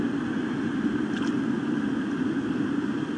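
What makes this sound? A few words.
stream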